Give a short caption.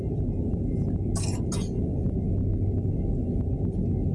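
Steady low rumble of an airliner's jet engines and cabin noise heard from a window seat while the plane taxis, with a constant low hum.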